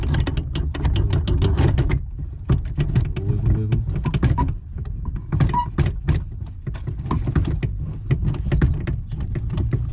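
Irregular metallic clicks and knocks of a steering column mounting bracket and its bolt being handled and worked loose under a truck's dash, over a steady low rumble.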